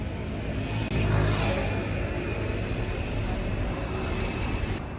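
City street traffic: a motor vehicle passes, swelling about a second in and then easing off over a steady traffic hum.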